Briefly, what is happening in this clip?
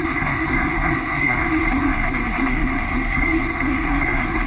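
Kawasaki KLR650 single-cylinder engine idling steadily, heard up close.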